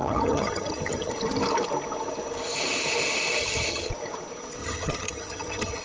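Scuba diver breathing through a regulator underwater: a burst of exhaled bubbles gurgling at the start, then the hiss of an inhale through the demand valve for about a second. A single sharp click comes near the end.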